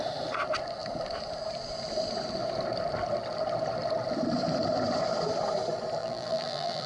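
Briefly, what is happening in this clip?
Muffled underwater sound heard through a camera housing.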